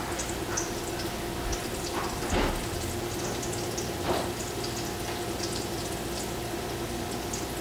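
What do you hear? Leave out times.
Mahi mahi fillets frying in a pan.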